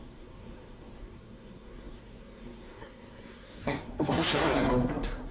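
Steady electrical mains hum. About three and a half seconds in, a sudden loud rushing, rustling noise breaks in and fades over about a second and a half.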